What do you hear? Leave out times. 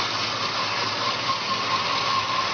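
Large band saw ripping a thick timber beam lengthwise: a dense, steady whirring of blade through wood that holds on without a break.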